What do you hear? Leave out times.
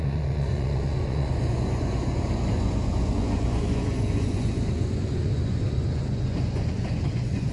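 General Electric diesel-electric freight locomotives passing.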